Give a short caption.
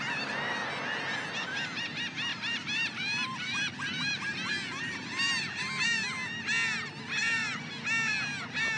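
A large flock of laughing gulls calling over one another in a dense, continuous chorus of short arched notes.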